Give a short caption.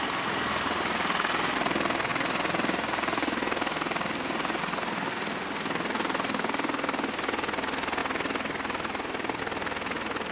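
MV-22B Osprey tiltrotors and CH-53E helicopters running on the ramp with rotors turning: a steady, dense rotor and turbine noise.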